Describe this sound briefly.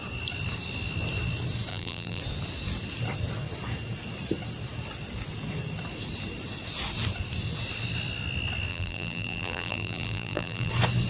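Night insects, crickets chirring steadily in several high-pitched bands, with faint scuffs and knocks of footsteps underneath.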